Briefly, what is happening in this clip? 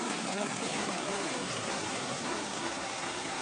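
Heavy wind rush at high speed on a Suzuki Hayabusa, with its inline-four engine faintly underneath. The rush eases off slightly as the throttle is rolled back and the bike slows.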